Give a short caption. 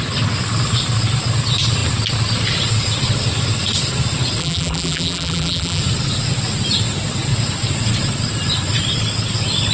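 Steady high-pitched insect chorus with a low rumble underneath, over scattered light clicks and scuffs from the fertilizer being handled and dropped by the plants.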